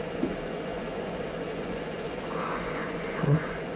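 Steady machine hum, with a brief low sound about three and a half seconds in.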